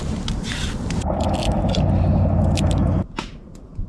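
Scattered sharp clicks and scraping over a steady low rumble as corn on the cob is put onto a campfire. The sound drops off abruptly a little after three seconds, followed by a single click.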